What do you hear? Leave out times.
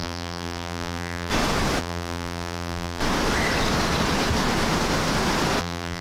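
Wild turkey calling.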